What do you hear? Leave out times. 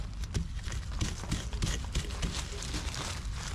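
Hand work in a flower bed clean-up.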